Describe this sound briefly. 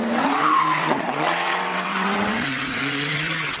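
Ford Sierra RS Cosworth rally car's turbocharged four-cylinder engine revving hard through the gears, its pitch climbing and dropping again and again at each gear change and lift for the corners, heard over several separate passes.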